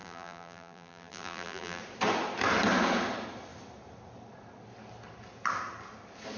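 Bodies and bare feet hitting rubber floor mats during a full-speed martial-arts takedown: a loud thud and scuffle about two seconds in as a man is thrown to the mat, with smaller sharp slaps before and after.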